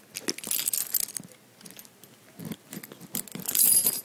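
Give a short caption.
Plastic shrink wrap on an iPad box being peeled and torn off by hand, crinkling in irregular bursts.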